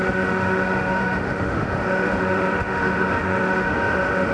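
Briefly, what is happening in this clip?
Kawasaki Z1000's inline-four engine running through a 4-into-1 exhaust, holding a steady note at highway cruising speed, with wind noise on the microphone.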